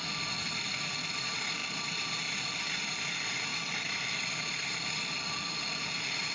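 Gas brazing torch burning with a steady hiss as its flame heats a fluxed copper refrigerant pipe joint on a refrigerator compressor.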